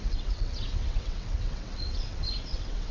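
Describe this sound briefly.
A steady low rumble of wind on the microphone.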